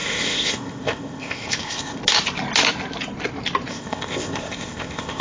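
Close-up eating sounds: chewing, with utensils clicking against a bowl and the table. Two sharp clicks about two and two and a half seconds in are the loudest, followed by lighter taps and scrapes of a spoon in a small wooden bowl.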